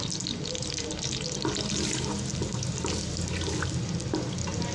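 Sliced onions sizzling in hot cooking oil in an aluminium pressure cooker, with a few sharp clicks of a wooden spoon stirring against the pot.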